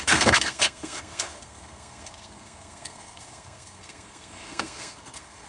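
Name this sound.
puppy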